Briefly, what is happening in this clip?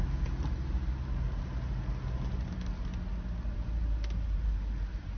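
Low, steady rumble of a motor vehicle engine.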